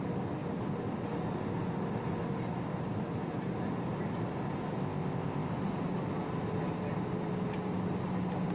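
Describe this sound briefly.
Airliner cabin noise during the night descent: the engines and the rush of air past the fuselage make a loud, steady drone with a low hum running through it.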